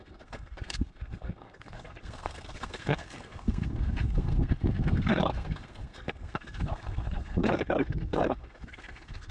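A rock climber's hard breathing and grunts of effort while pulling through moves, coming in several short bursts, over a low wind rumble on the head-mounted microphone.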